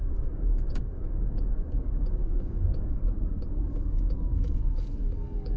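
Inside the cabin of a 2020 Chrysler Pacifica Hybrid, low road rumble from the slowing minivan and the faint whine of its hybrid electric motor, falling in pitch as it decelerates. Over this, a turn signal ticks steadily about one and a half times a second as the van pulls over to stop.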